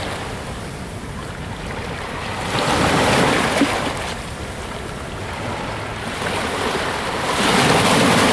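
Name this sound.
ocean waves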